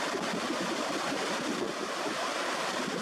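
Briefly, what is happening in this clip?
Heavy rainwater runoff after a typhoon cascading down a roadside rock face like a waterfall: a steady rush of falling water.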